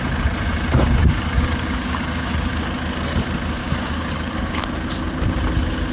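Ford Transit minibus engine idling steadily, with two dull thumps about half a second in.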